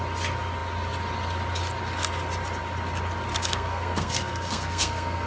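Cardstock petals being handled and pressed by hand: a scatter of faint clicks and rustles, with a sharper click near the end, over a steady low hum and a faint steady tone.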